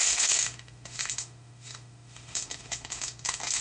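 Shiny plastic surprise wrapper crinkling as it is opened by hand: a dense crinkle in the first second, then a pause, then light scattered crinkles and clicks near the end.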